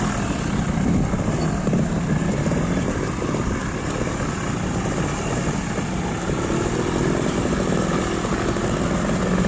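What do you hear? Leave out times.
Trials motorcycle single-cylinder engines idling.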